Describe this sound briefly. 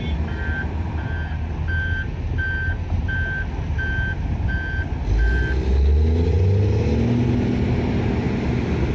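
Heavy diesel engine rumble of dump trucks and excavators.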